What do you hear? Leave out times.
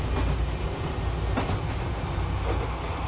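Loud running noise heard inside the motor car of an Izukyu 8000 series (ex-Tokyu 8000 series) electric train in motion.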